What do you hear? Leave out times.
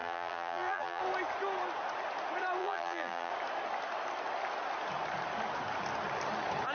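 Football stadium crowd cheering and applauding a goal.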